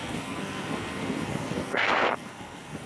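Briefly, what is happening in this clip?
Wind and road noise from riding a bicycle.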